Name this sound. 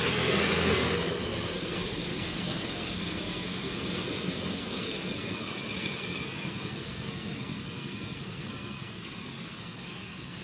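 vehicle engine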